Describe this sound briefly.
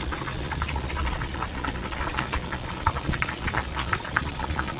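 Pork sinigang broth with long beans and tomatoes boiling in a pot: steady bubbling with many small pops and a few louder ones.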